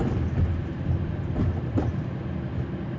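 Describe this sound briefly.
On board a 2010 NABI 40-SFW transit bus, its Cummins ISL9 diesel engine running with a steady low drone.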